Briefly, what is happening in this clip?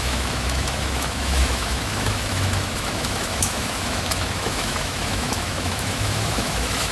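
Steady rain falling, with scattered sharp taps of drops and a low rumble underneath from the wind.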